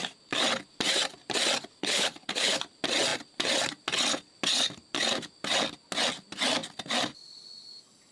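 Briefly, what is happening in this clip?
Blade scraping along a wooden stick to shave off fine fibres for fire tinder.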